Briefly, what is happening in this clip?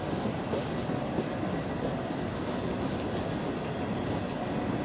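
CSX coal hopper cars rolling past on steel wheels: a steady rumble and clatter of wheels over the rail, with a faint thin high tone.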